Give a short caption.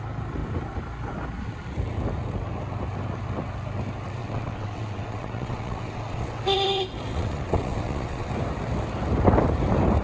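Motor vehicle engine running steadily under wind rush.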